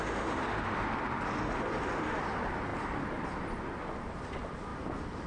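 Street noise from a passing motor vehicle, fading away as it goes.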